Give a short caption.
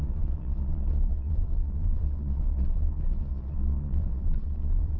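Steady low rumble of a car driving through city streets, engine and tyre noise heard from inside the cabin.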